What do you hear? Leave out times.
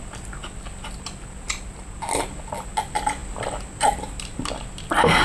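Close-miked chewing and crisp crunching of a meal of fried fish and raw vegetables eaten by hand.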